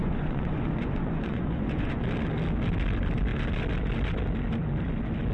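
Steady engine and tyre noise inside a moving car, heard through a dashcam microphone, with a constant rushing sound and no clear impact.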